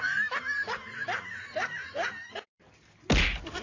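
A person snickering in a run of short rising bursts, several to the second; the laughter breaks off, and a sudden loud thump comes about three seconds in.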